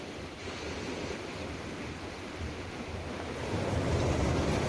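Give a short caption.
Small waves breaking and washing up a sandy beach.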